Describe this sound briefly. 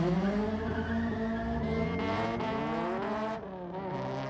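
Sports car engine revving hard as the car accelerates away.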